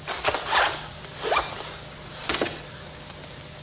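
Objects being handled at a desk: a few short scrapes and rustles, one of them a quick rising sweep like a zip or a sliding part, over a steady low hum.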